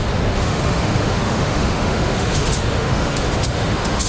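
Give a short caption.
Metallic clinks and jangles of via ferrata climbing gear (carabiners and lanyard hardware) come at irregular moments.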